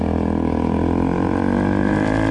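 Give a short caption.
Yamaha YZF-R25's parallel-twin engine heard through an open SC Project full-system exhaust with the dB killer removed, with the bike under way.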